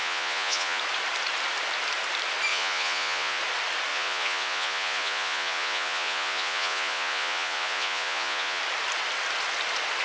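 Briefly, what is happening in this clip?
Steady rush of flowing river water, with scattered small ticks and splashes.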